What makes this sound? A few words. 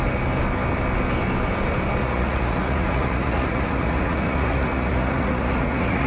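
siren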